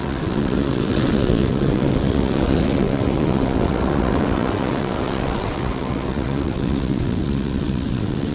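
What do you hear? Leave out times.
Ocean surf breaking and washing up the sand, a steady rushing wash that swells and eases as each set of waves comes in.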